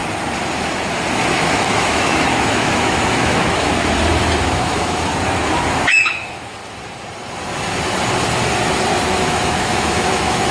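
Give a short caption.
Steady room noise with a faint hum.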